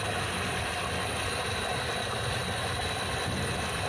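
Steady, even hiss with a faint constant high whine, unchanging throughout with no distinct knocks or clicks.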